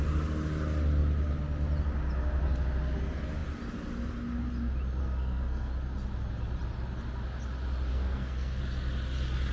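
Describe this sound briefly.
Steady low rumble of motor vehicle engines, easing briefly a couple of times and building back up.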